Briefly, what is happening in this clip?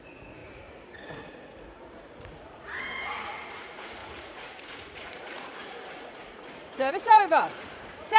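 Badminton rally in a large hall.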